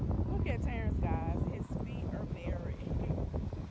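Wind buffeting the microphone as a loud, steady low rumble, with children's high-pitched voices calling out about a second in and again around the middle.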